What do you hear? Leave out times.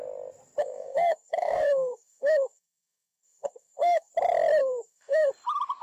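Doves cooing, from a mixed recording of spotted, red collared and zebra doves.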